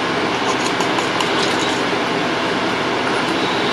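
Steady hiss of background room noise, with a few faint light clicks.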